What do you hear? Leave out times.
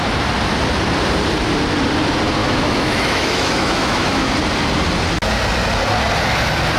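Steady city street traffic noise with vehicle engines running, changing abruptly a few times.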